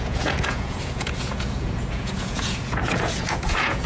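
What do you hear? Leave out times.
Paper documents being handled and leafed through.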